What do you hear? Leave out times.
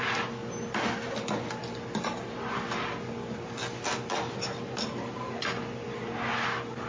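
Large kitchen knife knocking and cutting against a plastic cutting board as a flatfish is trimmed, with irregular sharp knocks and short scraping sounds, over a steady kitchen hum.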